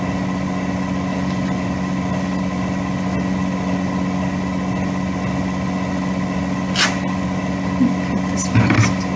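Steady electrical hum with several fixed tones, under faint handling of fabric. A single sharp click comes about three-quarters of the way in, and a few short handling sounds near the end as the scissors are taken up to trim the flower.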